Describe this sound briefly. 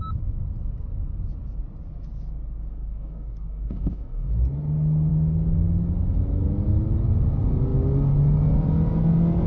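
Road and tyre rumble from a 2021 Honda HR-V Sport AWD on the move.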